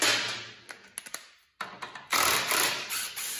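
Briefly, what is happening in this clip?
Cordless DeWalt driver spinning bolts out of the go-kart's sprocket and clutch mount, in three bursts with a rapid mechanical rattle; the last burst is the longest.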